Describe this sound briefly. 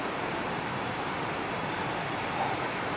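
Steady outdoor background hiss with a constant high-pitched insect drone, as from crickets or cicadas in the trees.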